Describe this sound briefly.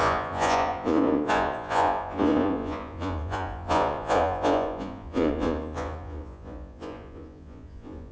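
Close-miked chewing of dry chalk.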